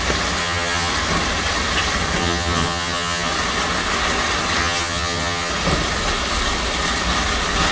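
Stir-fry sizzling steadily in a hot pan.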